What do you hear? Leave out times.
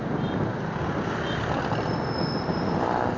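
A Suzuki Smash underbone motorcycle's small single-cylinder four-stroke engine running on the move, with wind and road noise on the microphone and surrounding street traffic.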